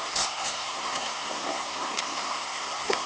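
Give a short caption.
Screwdriver and metal fan parts giving a few sharp clicks and clinks as the screws holding a blade to a gun-metal ceiling fan's motor housing are undone and the blade is lifted off, over a steady hiss.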